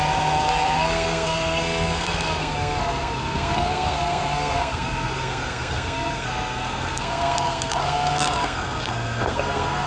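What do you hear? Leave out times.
An engine running steadily.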